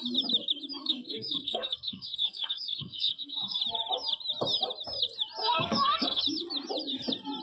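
A brood of chicks peeping non-stop, many high chirps overlapping, with lower clucking calls underneath.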